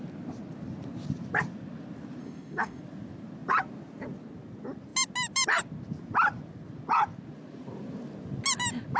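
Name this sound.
dog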